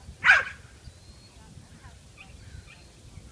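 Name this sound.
dog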